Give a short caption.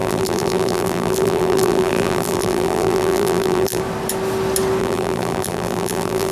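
Small metallic clicks and ticks from a chrome-plated dental lab articulator being handled and adjusted.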